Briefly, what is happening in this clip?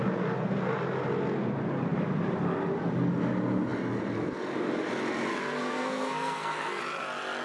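Dirt modified race car engine revving on a dirt oval, its pitch rising and falling over and over as it laps.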